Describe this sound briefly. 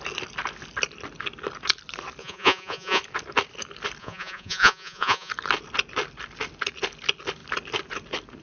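Close-miked eating sounds.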